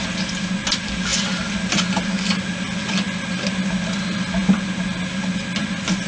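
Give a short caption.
Alcohol stove fuel poured from a plastic bottle into a Trangia burner: a faint trickle with scattered small clicks and knocks of the bottle, over a low steady hum.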